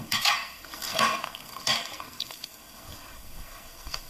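Several sharp clicks and taps in the first two seconds, then low rumbling handling noise in the last second or so.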